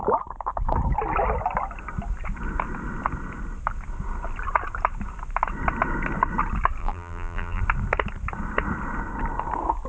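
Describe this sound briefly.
Muffled underwater rumble and gurgle of flowing river water, heard through a submerged camera, with scattered small knocks and ticks.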